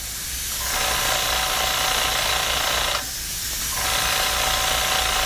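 Airbrush spraying paint in a steady hiss of air, over the constant hum of its compressor. The spray eases back twice for a moment, near the start and again a little past halfway.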